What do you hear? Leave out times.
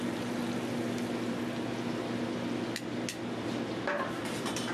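Steady hum of commercial kitchen equipment such as a ventilation fan, with a low constant drone. A few sharp clinks of metal tongs and a skillet break through it.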